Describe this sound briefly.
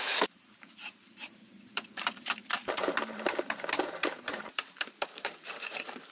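A long-bladed metal digging tool chopping into hard earth: a rapid run of sharp strikes with soil scraping and falling between them.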